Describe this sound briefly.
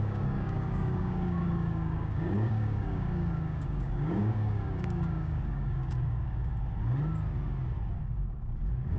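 Ferrari Dino 246's V6 engine under way on a circuit. First comes a brief pass-by with the pitch rising.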